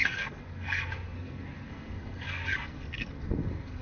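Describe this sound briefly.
Spinning reel's drag buzzing in several short bursts as a hooked fish pulls line off, over a steady low rumble of wind on the microphone.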